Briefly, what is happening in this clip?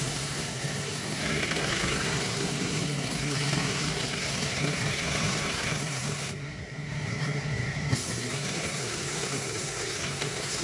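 Pressure washer engine running steadily under the hiss of water spraying from a flat surface cleaner on concrete, dipping briefly a couple of times.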